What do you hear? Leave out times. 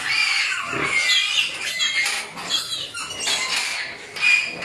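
Pigs squealing: a steady run of short, high-pitched squeals.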